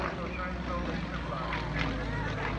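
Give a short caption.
Aerobatic plane's engine drone overhead, a steady low hum, with people talking over it.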